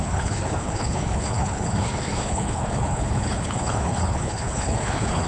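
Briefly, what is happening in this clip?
Summer insects chirping outdoors.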